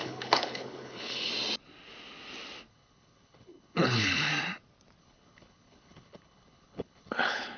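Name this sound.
sighing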